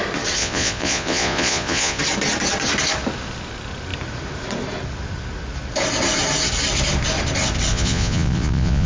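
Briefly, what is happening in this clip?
Graphite pencil scribbling on sketchbook paper in quick circular shading strokes.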